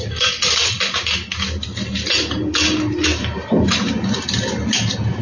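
Slate pencils clicking and clattering against each other and the steel bowl as a hand rubs and stirs them in water, an irregular run of sharp clicks.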